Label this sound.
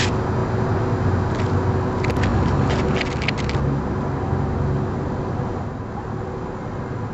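rumble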